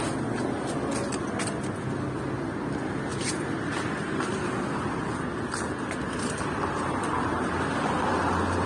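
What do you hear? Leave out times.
Town park ambience: a steady background hum of traffic.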